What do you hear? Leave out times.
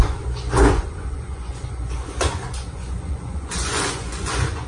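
Kitchen cupboards being opened and shut as someone moves about a kitchen: scattered knocks and thumps.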